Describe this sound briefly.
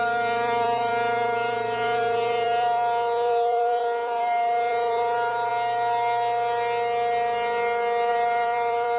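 American Signal T-135AC rotating outdoor warning siren sounding its steady alert tone.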